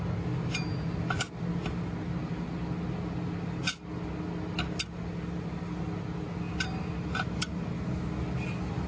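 Steady machine hum with a low pitched drone, broken by scattered sharp metallic clicks and ticks, with two brief dips in level about one and a half and four seconds in.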